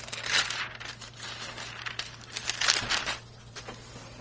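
Thin Bible pages rustling and being turned, in two main bursts with smaller rustles between, as the verse is looked up; a steady low hum runs underneath.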